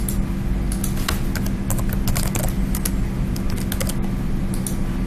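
Typing on a computer keyboard: scattered light key taps, with one sharper click about a second in, over a low steady hum.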